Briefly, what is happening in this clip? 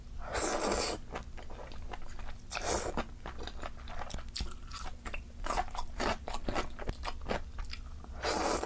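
A person eating close to the microphone: irregular crunchy bites and chewing, with a handful of louder crunches scattered through.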